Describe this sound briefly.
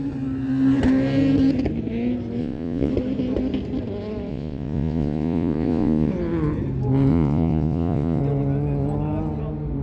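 Racing car engines on a dirt track.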